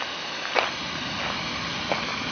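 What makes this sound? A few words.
footsteps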